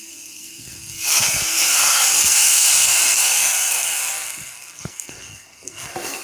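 Water poured into a hot stainless steel pan of fried spice paste and oil hisses and sizzles loudly, starting about a second in and dying away after about three seconds. A few clicks of a spoon against the pan follow near the end as the mixture is stirred.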